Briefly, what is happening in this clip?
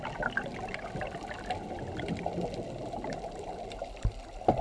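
Underwater water noise picked up by an action camera in its waterproof housing.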